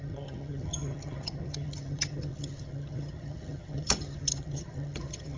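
Light metallic clicks and ticks of a precision screwdriver bit on tiny screws and the metal brackets inside an iPhone 11, scattered irregularly, the loudest about four seconds in. A steady low rumble lies underneath.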